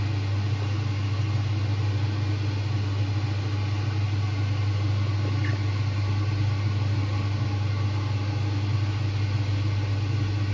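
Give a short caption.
A steady low hum over a hiss.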